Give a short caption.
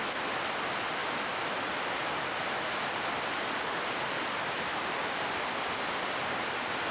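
Steady rush of river rapids.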